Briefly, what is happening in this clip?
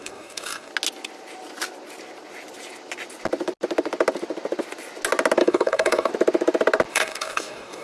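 Petrobond casting sand being scooped with a metal scoop, tipped into a steel moulding flask and rammed down with a hand rammer: several stretches of scraping and crunching between quieter gaps, with scattered clicks and knocks.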